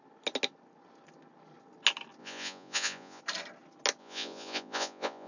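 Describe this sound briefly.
Irregular sharp clicks and light taps of hands working over a glass mixing bowl: yogurt spooned in from its tub and an egg cracked and dropped in, with a few quick double taps.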